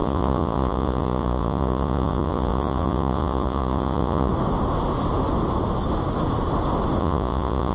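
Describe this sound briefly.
Steady road noise of a car driving at an even speed: tyres rolling on asphalt and wind rushing past, an unbroken low rumble with no changes.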